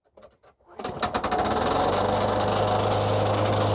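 Tecumseh small engine on an older Craftsman push mower starting up about a second in after a few faint clicks, then running steadily at speed. The blade recently struck something, and the owner suspects a sheared flywheel key.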